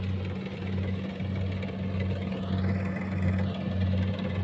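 Rice combine harvester's diesel engine running steadily under load as it cuts and threshes, a low hum that pulses about twice a second over a dense clatter of working machinery.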